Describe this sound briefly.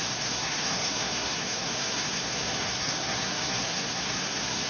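Workshop machinery running at a constant, loud steady hum, with a low droning pitch and a hiss above it, unchanged throughout.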